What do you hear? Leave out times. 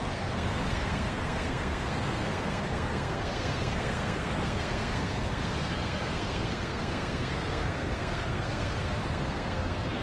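Aeroprakt A22 light aircraft heard from a camera under its wing during its landing roll on the runway: a steady rush of wind noise on the microphone mixed with the engine and propeller.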